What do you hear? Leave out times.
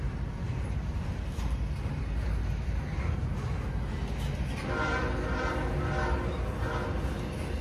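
CSX freight train passing at speed.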